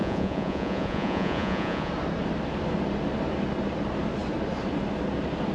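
Steady rumble and hum of a moving vehicle.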